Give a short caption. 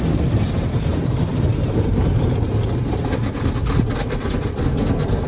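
Automatic car wash heard from inside the car's cabin: a loud, steady rumble of water spray and wash machinery coming through the car body.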